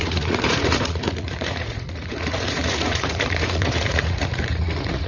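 Crinkly foil Cheetos snack bag crackling and rustling as it is handled and rummaged in. The crackling starts just after the beginning, runs as a dense stream of small crackles and stops sharply near the end, over a low steady hum.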